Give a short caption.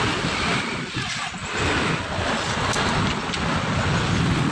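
Steady background noise with a few light, sharp clicks.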